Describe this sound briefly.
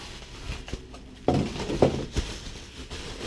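Bubble wrap and cardboard packaging being handled as a wrapped bike frame is pulled out of its box: irregular rustling and crinkling.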